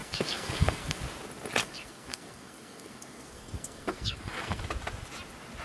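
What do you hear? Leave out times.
Footsteps in deep snow and camera handling: scattered, irregular soft thumps and crunches with short clicks.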